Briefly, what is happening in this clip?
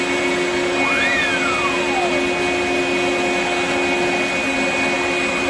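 Wet/dry shop vacuum, used as dust extraction for a dustless drywall sander, running with a steady whine.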